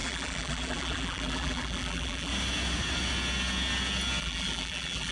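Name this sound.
electric locomotive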